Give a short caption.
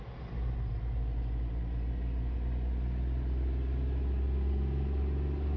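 Semi-truck diesel engines running as big rigs drive past.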